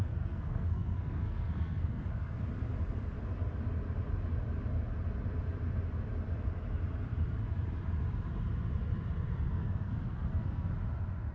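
Steady low rumble of tyre and road noise from a 2023 Volkswagen ID.Buzz electric van driving on winter tyres. It fades out near the end.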